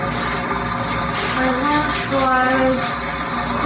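Indistinct voice speaking in a small room, mostly in the middle of the stretch, with a steady low room hum and a few faint clicks.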